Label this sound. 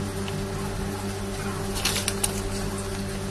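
kitchen utensils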